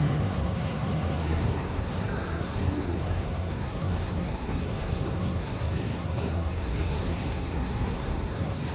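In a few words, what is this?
insects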